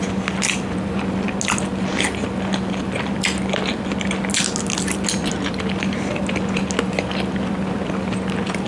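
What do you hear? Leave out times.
Close-miked chewing and mouth sounds of someone eating soft puri and paneer in gravy.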